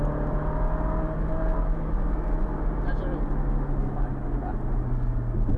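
Ferrari 458's V8 engine running under way at a fairly steady note. It is heard from inside the open cabin with the roof down, with wind noise.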